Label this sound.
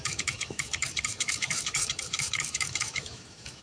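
ticking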